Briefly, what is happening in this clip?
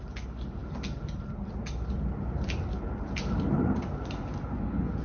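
Bonsai scissors snipping cedar twigs as the branches are thinned.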